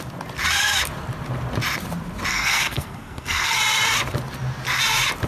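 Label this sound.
cordless drill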